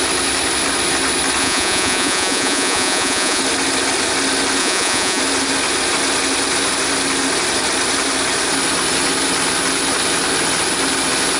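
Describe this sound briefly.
Chinese mini lathe driven by a 1 HP three-phase motor on a VFD, running steadily while a carbide insert turns a steel bar, with a steady high whine over the machine noise.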